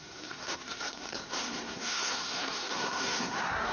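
Soft rustle of a paper book page being handled and turned, building over the last two seconds, after a single light click near the start.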